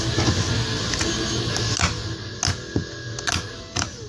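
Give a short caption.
White slime being poked and squeezed by fingers, making a run of sharp clicks and small pops.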